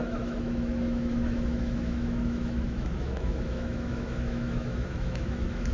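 City street ambience: a steady low rumble of traffic, with a steady hum that stops near the end and a few faint clicks.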